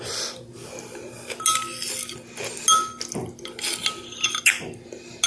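A metal spoon clinking against a ceramic soup bowl while eating noodle soup: several sharp clinks with a brief ring, the loudest about a third and halfway in.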